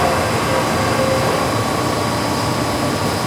Here is a recording of a tannery factory during the drying process of the skins. Some worker talking in the background